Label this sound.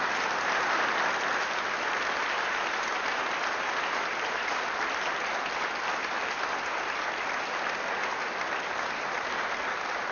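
audience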